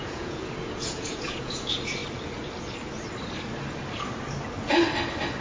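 Soft background ambience track: a steady low hiss of water and wind with a few faint bird chirps and drips. A brief louder burst of noise comes about four and a half seconds in.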